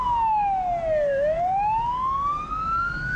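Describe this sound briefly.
Fire-brigade vehicle siren cycling through its modes.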